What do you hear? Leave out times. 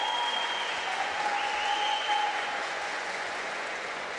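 Crowd applauding, dying away gradually.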